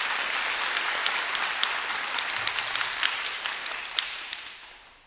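Audience applauding: the clapping swells in quickly, holds steady for about five seconds, then dies away.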